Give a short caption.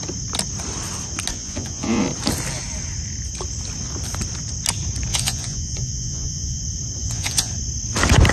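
Insects droning steadily at a high pitch, with a few sharp clicks and light knocks scattered through.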